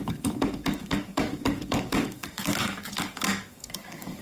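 Irregular light clicks and taps, several a second, from handling a Stamparatus stamp-positioning tool and the paper on it during stamping; they thin out for the last second.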